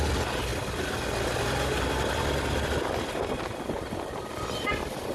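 Motorcycle engine and road noise while riding, a steady low hum that fades after about three seconds, with one short horn beep near the end.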